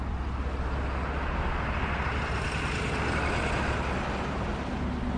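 Road traffic: a steady low engine hum, with a vehicle going past about two to four seconds in.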